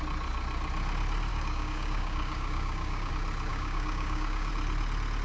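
Engine of a rough-terrain block forklift idling steadily, a heavy low rumble with no change in speed.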